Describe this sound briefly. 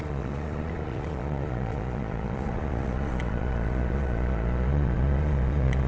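Steady engine hum and road noise of a car driving along a highway, heard from inside the vehicle. It changes abruptly a few times, at cuts in the recording.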